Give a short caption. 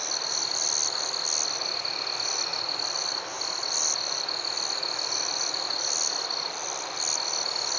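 A nature chorus of insects and frogs.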